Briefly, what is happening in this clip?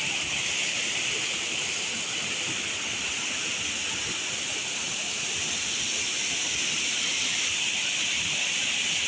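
Water rushing steadily down a small waterfall of white water pouring over a concrete-edged drop, a continuous even roar of falling water.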